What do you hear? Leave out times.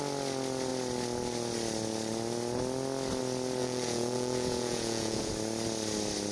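A small 3D-printed wind turbine spinning fast in storm-force wind, its rotor and generator giving a steady mechanical hum. The pitch rises and falls as gusts speed the rotor up and slow it down. Wind rumbles on the microphone underneath.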